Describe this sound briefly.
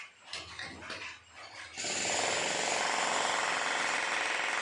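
16 kg demolition breaker hammering into a concrete ceiling. It runs in long bursts, stopping and restarting several times, with dust and chips falling from the hole.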